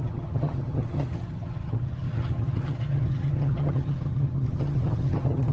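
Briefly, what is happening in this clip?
Boat engine running steadily.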